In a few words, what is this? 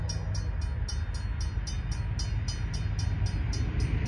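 crossing bell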